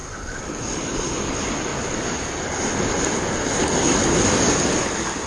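Waves washing up the beach with wind rumbling on the microphone, a steady rush that swells to its loudest about three and a half to four and a half seconds in and then eases.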